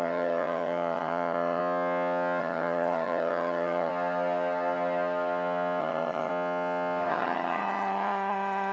Miðbær, Reykjavik, Iceland - Tuning of church organ
Accidental microtonal composition